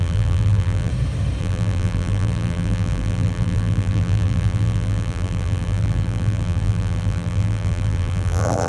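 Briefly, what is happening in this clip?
Supercharged Ford Coyote 5.0 V8 in an S550 Mustang at the drag strip starting line: a rough, rumbling idle.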